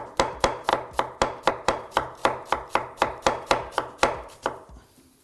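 Chef's knife slicing fennel on a wooden cutting board: quick, even chops, about four a second, that stop about four and a half seconds in.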